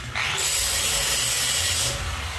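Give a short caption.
Electric angle grinder working against a steel window grill, grinding in three long passes.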